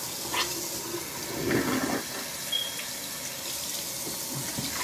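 Water running steadily, as from a tap, with a few soft handling noises.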